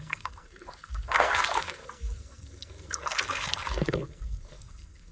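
Water splashing and sloshing in two bursts about two seconds apart.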